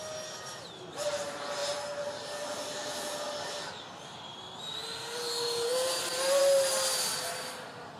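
Twin electric ducted fans of a Freewing MiG-29 RC jet whining in flight. The whine grows louder and rises in pitch through the middle, is loudest about six and a half seconds in, then eases off.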